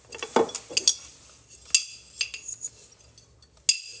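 Kitchen utensils knocking and clinking: scattered soft taps and knocks, with two ringing metal clinks, one about halfway through and one near the end.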